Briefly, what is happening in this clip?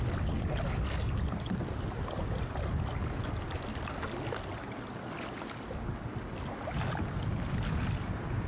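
Wind rumbling on the microphone, with irregular light splashes from a double-bladed kayak paddle dipping into the water.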